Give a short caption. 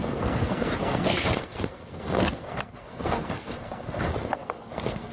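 Climbing cord and gear handled by hand: rustling with scattered short clicks.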